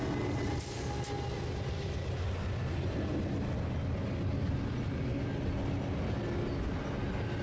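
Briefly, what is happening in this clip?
Diesel freight locomotive sounding its horn in the grade-crossing pattern (long, long, short, long) over the steady drone of its engine, signalling its approach to a crossing. After the last blast, the train's cars roll past with a steady clatter of wheels on rail.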